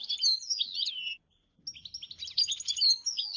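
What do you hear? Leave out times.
European goldfinch singing: long runs of rapid twittering, fast repeated notes and trills, broken by a few short pauses.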